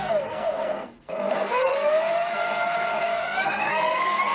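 Handheld electric drill's motor whining. Its pitch falls as it slows, it stops briefly about a second in, then starts again at a lower speed and speeds back up near the end.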